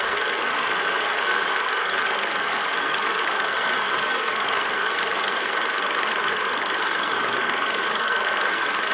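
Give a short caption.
Steady machine noise with a constant high whine, unchanging throughout.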